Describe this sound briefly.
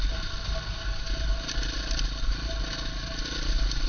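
KTM EXC-F 450's single-cylinder four-stroke engine running steadily on a gravel trail ride, with heavy wind rumble on the microphone.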